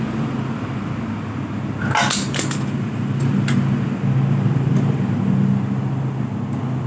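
A screwdriver and small metal parts clinking while a Vespa's intake is worked on by hand: a short sharp clatter about one and a half seconds in, then a few light ticks, over a steady low hum.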